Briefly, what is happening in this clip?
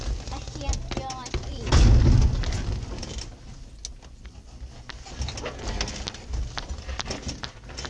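Wind rumbling on the microphone, with scattered light clicks and knocks from the ultralight's open cockpit as the occupants move about and climb out.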